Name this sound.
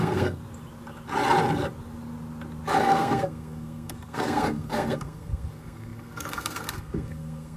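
chainsaw file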